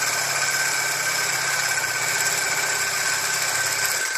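Cordless drill spinning an abrasive disc against the edge of a 1/8-inch steel cap held in a vise, grinding the edge clean. A steady high motor whine under a loud grinding hiss that eases slightly near the end.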